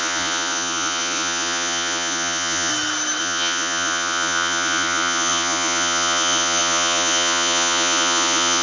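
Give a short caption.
Handheld electric air pump running steadily as it inflates an Alpacka Gnarwall packraft.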